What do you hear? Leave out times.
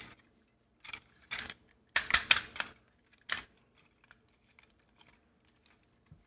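Plastic parts of a Super Ginrai Transformers figure clicking and clattering as it is handled and posed, in short bursts of clicks.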